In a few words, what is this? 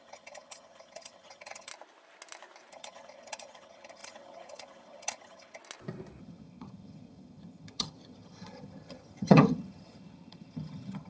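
rubber band gun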